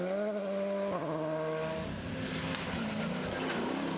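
Rally car engine revving hard as it pulls away on gravel, its pitch rising and then dropping sharply at a gear change about a second in. After about two seconds a lower, steadier engine note takes over, from an old rally truck racing past.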